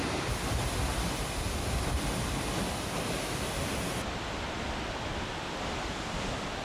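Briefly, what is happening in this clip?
Steady rushing roar of a waterfall.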